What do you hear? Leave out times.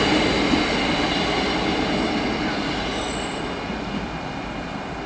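GKB S-Bahn Steiermark railcar rolling past on the station tracks, its wheels rumbling and squealing on the rails, the sound fading steadily as it moves away.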